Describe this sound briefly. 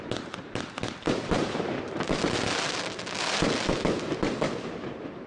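Zena Mayhem fireworks cake (a cake box) firing its last shots.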